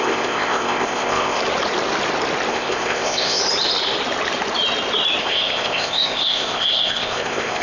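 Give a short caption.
A stream running steadily.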